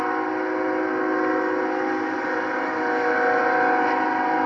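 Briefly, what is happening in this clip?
Locomotive air horn sounding a chord of several notes.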